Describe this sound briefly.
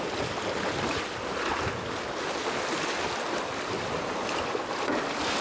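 Water rushing and splashing along a sailing yacht's hull under way, with wind buffeting the microphone.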